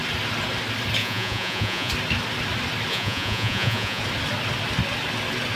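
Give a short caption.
A steady mechanical hum runs throughout, with a few light clinks of a metal fork against a ceramic plate.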